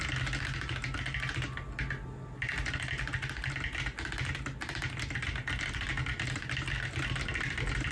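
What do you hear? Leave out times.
Steady fast typing on a Corne split keyboard with Boba U4T tactile switches lubed with Tribosys 3203, blank SA keycaps, a PETG plate and an acrylic gasket case.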